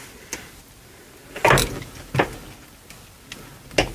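A handful of short, sharp clicks and knocks against a quiet background, the loudest about two seconds in and a pair near the end. They come from handling a metal extension bar wound with braided fishing line against the car's roof frame while cutting the windshield's urethane at the corner.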